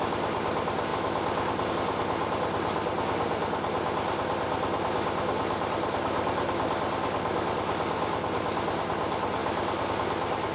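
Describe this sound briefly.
Changfa diesel generator set running steadily at constant speed.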